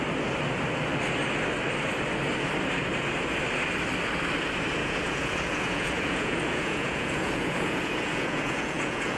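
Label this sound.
freight train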